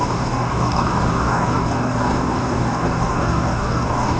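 Steady low mechanical hum, with a faint single tone that rises slowly and then falls again over a few seconds.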